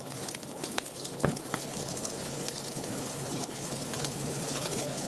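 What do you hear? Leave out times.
Wildfire burning through brush and downed logs: a steady hiss of flame with frequent sharp crackles and pops. A steady low hum runs beneath it.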